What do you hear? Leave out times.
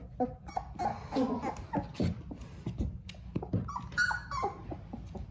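Eighteen-day-old Labrador Retriever puppies making a string of short whimpers and squeaks as they squirm together.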